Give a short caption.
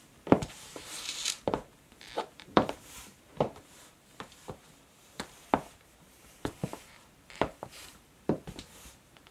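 Black stiletto-heeled pumps clicking on a wooden floor in slow walking steps.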